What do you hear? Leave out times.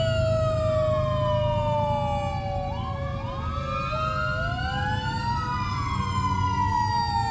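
Sirens of several fire trucks wailing together, their pitches rising and falling out of step, over a lower siren tone that slowly falls, with low engine rumble beneath.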